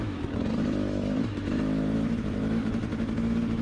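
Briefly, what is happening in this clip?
Two-stroke 300 cc enduro dirt bike engine running steadily under light throttle.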